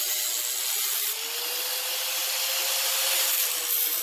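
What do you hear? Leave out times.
Angle grinder with a cutoff wheel cutting a polycarbonate mirror sheet, the wheel melting its way through the plastic. The motor's whine sags in pitch as the wheel bites in and climbs back when it comes free, several times, over a steady hiss from the cut.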